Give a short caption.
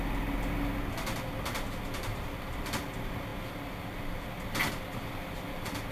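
Mercedes-Benz Citaro C2 city bus standing at a stop with its diesel engine idling, a steady low rumble.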